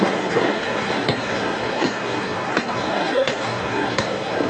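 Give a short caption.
Heavy cleaver chopping beef fat on a round wooden chopping block: six sharp knocks.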